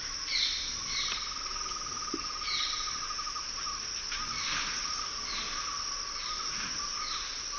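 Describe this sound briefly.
Many insects stridulating in a steady, high-pitched drone.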